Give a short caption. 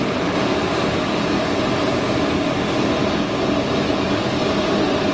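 Auxiliary power unit of a parked Bombardier CRJ-200 running steadily, with the main engines not yet started: a constant whine over a steady rush, unchanging in pitch.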